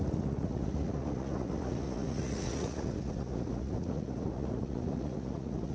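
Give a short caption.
Wind rushing over the microphone of a moving two-wheeler, with steady engine and road noise underneath.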